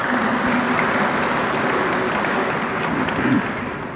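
Audience applauding in a hall, a steady spread of clapping that dies away near the end.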